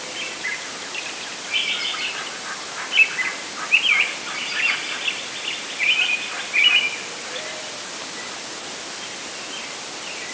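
Birds chirping in a run of short, varied calls that starts about one and a half seconds in and stops after about seven seconds, over a steady faint hiss.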